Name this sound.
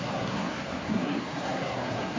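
voices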